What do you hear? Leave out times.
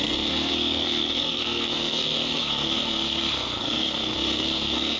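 Husqvarna 501 Enduro's single-cylinder four-stroke engine revving up and down as the dirt bike climbs and descends a rocky trail. Short knocks and clatter from the bike over the rocks come through now and then.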